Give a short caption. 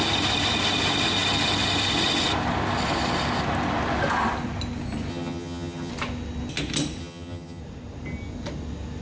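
Metal lathe turning a steel ring with a carbide WNMG insert.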